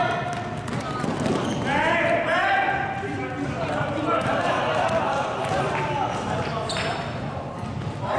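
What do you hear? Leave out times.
Players and spectators shouting and calling out during a basketball game, with a basketball bouncing on the hard court floor, in a large indoor sports hall.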